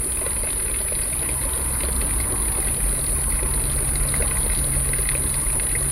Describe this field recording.
In the Temple Square, Fountain, Bird calls, Cicadas cry, Traffic Sound, Binaural recordings, Sony PCM D50